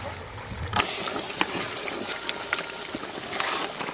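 Long metal ladle stirring a pot of boiling duck curry, with one sharp knock about a second in and scattered clicks of the ladle against the pot.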